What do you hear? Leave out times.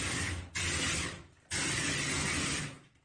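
Compressed-air hopper bucket spraying plaster mortar onto a wall.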